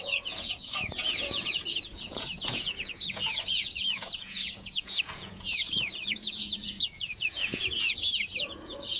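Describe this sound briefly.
A flock of half-grown chicks peeping: a dense, steady stream of short, high, falling cheeps, with scattered sharp taps among them.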